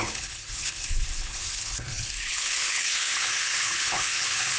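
Shallot and rehydrated chicken-of-the-woods mushroom pieces frying in oil in a pan, being stirred; the sizzle swells and grows louder about two seconds in, then holds steady.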